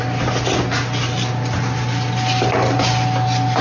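Egg trays being handled and stacked on a table: a few short light knocks, about a second in, near three seconds and near the end, over a steady low hum.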